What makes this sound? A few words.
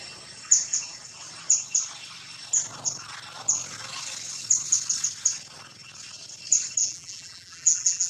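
bird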